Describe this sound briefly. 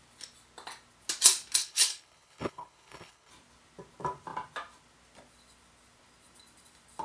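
Metal bar clamps clicking and clattering as their sliding jaws are run along the bars and set against a glued-up dovetail drawer, in irregular clicks and rattles with a few louder clattering bursts.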